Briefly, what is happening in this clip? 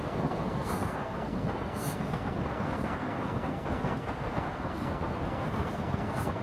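Caledonian Sleeper train running at speed: a steady, loud rumble of wheels on rail and rushing air, with scattered faint ticks.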